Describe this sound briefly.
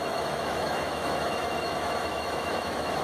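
Locomotive running close by: a steady drone with low hum and a couple of high, steady whining tones over it.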